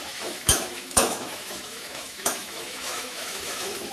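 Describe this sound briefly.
Metal spatula stirring in a metal kadai, with about five sharp clinks of spatula on pan over a faint sizzle of ginger paste and spices frying in oil.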